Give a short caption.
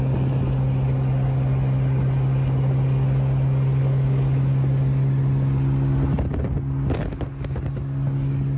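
Turbocharged Honda F20B four-cylinder at a steady highway cruise, heard from inside the cabin as a loud, steady low exhaust drone.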